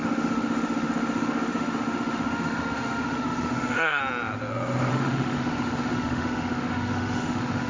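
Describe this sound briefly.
An engine running steadily at one even pitch.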